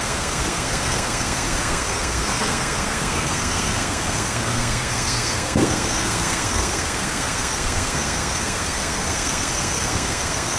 Roche Merveilleuse, Réunion - CHANT DU ZOISEAU-LA-VIERGE
CHANT DU Z'OISEAU-LA-VIERGE terpsiphone de bourbon, ce chant est assez rare, il faut des heures d'enregistrement pour en avoir un
Grand Merci au virus COVID-19 pour avoir permis ce silence pour profiter de ces chants d'oiseaux pas encore totalement disparus, avec l'arrêt du tourisme par hélicoptère!
Saint-Pierre, La Réunion, France, 1 April 2020, 11:42